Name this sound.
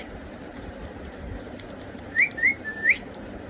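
whistle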